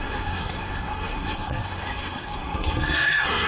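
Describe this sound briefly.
Wind rushing over the microphone.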